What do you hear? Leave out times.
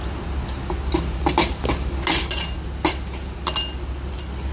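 Metal tongs clinking against a bowl and a steel pot while noodles and meat are arranged: a string of separate sharp clinks.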